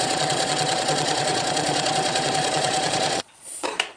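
Electric sewing machine running steadily, stitching a side seam through thin ripstop nylon: rapid needle clatter over a steady motor whine. It stops suddenly about three seconds in, followed by a couple of short clicks.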